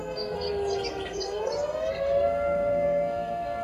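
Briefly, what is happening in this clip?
Federal Signal 2T22 dual-tone rotating tornado siren sounding a steady two-note chord on its monthly test.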